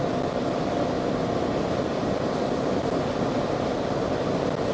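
VW Golf 8 2.0 TDI four-cylinder diesel heard from inside the cabin, accelerating in sixth gear just past 200 km/h. It pulls steadily near 4,000 rpm in one even, unbroken drone.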